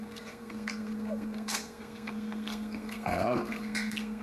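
Close-up eating sounds of seafood being chewed, with small wet clicks and smacks, and a short hummed "mm" about three seconds in. A steady low hum runs underneath.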